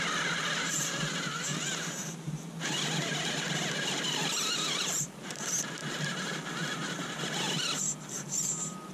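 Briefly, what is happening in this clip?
A 1/18-scale Axial UTB18 Capra RC crawler running on a 3S battery, its electric motor and gears whining high in stretches that stop and start with the throttle as it climbs through snow.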